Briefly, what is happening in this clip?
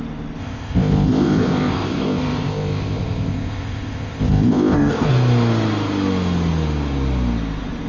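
2017 BMW 330i's 2.0-litre turbocharged inline-four, heard at the exhaust, being revved while standing still.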